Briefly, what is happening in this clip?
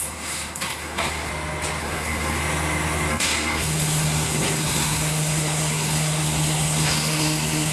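An industrial thermoforming machine running: a steady low hum under a wash of mechanical noise.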